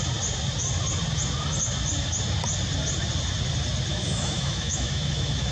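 Outdoor woodland ambience: a steady high drone with short, high chirps repeating about three times a second, thinning out to occasional chirps after the first half, over a low rumble.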